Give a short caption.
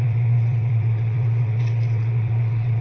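A loud steady low hum, with faint scattered clicks and rustles of cardstock pieces being handled and pressed down onto a card.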